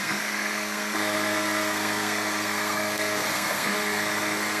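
Afinia 3D printer running as it prints in ABS plastic: a steady hum of several fixed tones from its motors over a soft hiss, the tones shifting about a second in as the head changes its moves.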